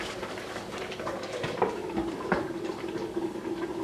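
Tomato broth simmering in a pan, bubbling with scattered small pops. A faint steady hum joins about a second in.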